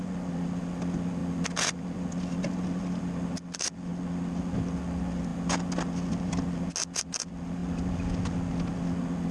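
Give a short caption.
Electric arc welding: a steady buzz with many sharp crackles and pops.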